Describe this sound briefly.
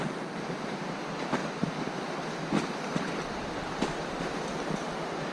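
River rapids rushing steadily over rocks.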